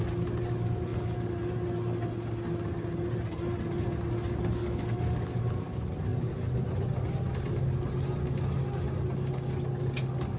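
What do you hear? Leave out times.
Bus engine running steadily while driving, heard from inside the cab, with the road noise under it.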